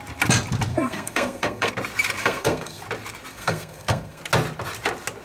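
A grow light bar being handled and tugged at under a metal cabinet shelf: a dozen or so irregular knocks, clicks and rattles, the loudest about half a second in and near the middle.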